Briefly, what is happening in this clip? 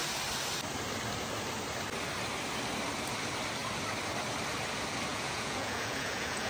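Waterfall: a mountain stream cascading over rock slabs and boulders in a steady rush of falling water.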